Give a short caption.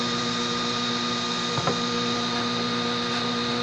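Homemade 3D printer running mid-print: a steady hum made of several steady tones.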